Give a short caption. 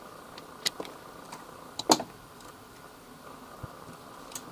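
Scattered small clicks and knocks from hands handling packing and parts inside a 3D printer's build chamber.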